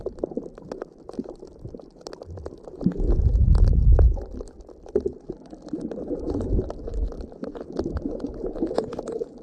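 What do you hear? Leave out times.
Underwater sound picked up by a camera moving in shallow water: water gurgling and sloshing against the camera, with many scattered sharp clicks.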